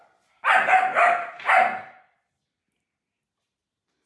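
German Shepherd puppy barking protectively, three quick barks about a second in.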